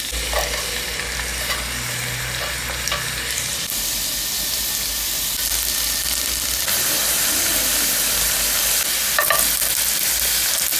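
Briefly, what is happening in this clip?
Hot oil sizzling in a nonstick frying pan as shredded raw potato strips are dropped into a metal ring mould.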